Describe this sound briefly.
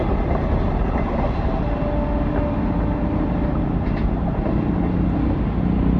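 Express train hauled by an electric locomotive passing at speed close by: a steady loud rumble and rattle of the coaches' wheels on the rails.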